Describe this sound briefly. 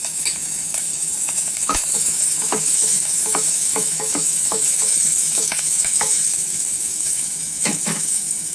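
Green chillies and cumin seeds sizzling in hot butter in a steel pan.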